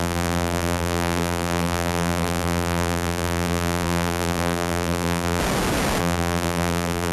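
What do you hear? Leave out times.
Kawasaki Versys 650 motorcycle's parallel-twin engine running at a steady cruise under heavy wind rush on the handlebar-mounted camera.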